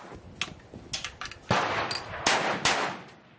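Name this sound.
rifle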